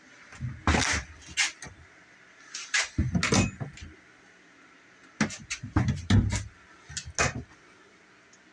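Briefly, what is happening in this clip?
Refrigerator and wooden kitchen cabinet doors being opened and shut, making a scattered series of knocks and clunks.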